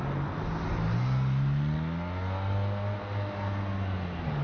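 A car engine accelerating: its pitch climbs from about a second in, holds high, then drops away near the end.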